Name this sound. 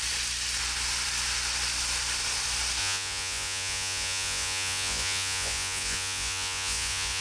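frying meat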